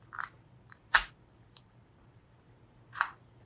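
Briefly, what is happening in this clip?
LEGO Technic plastic parts being fitted together by hand: pins, axles, connectors and beams clicking and snapping into place. Scattered sharp clicks.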